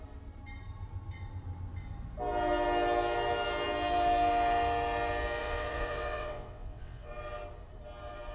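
Norfolk Southern AC44C6M diesel locomotive sounding its air horn for the grade crossing as it leads the train past. There are shorter blasts first, then one loud long blast from about two to six seconds in, then another short blast, over the low rumble of the train.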